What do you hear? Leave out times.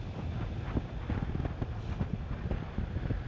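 Wind buffeting the microphone of a Honda automatic scooter in motion: a dense, gusting low rumble, with the scooter's engine and road noise underneath.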